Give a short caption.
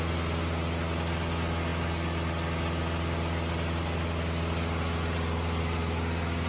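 Cessna 162 Skycatcher's Continental O-200 four-cylinder engine and propeller droning steadily in cruise flight, heard inside the cabin.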